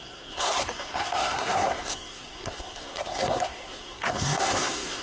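Close rustling and handling noise: several short, irregular bursts of scraping and shuffling with a few sharp clicks, as things are moved about right by the microphone.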